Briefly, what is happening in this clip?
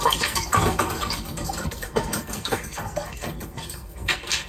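Chewing a bite of crispy karaage (Japanese fried chicken): a run of small crunching clicks.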